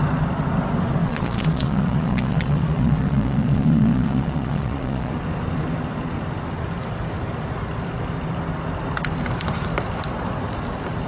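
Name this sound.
sky roar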